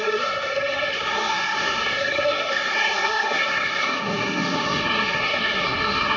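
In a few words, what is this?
fire engine siren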